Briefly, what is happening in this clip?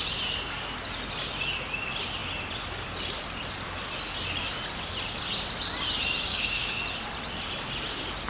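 A creek running steadily.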